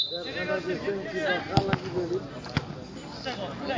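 A football being kicked on an artificial-turf five-a-side pitch: sharp thuds, two close together a little under two seconds in and another about a second later, under the players' shouts.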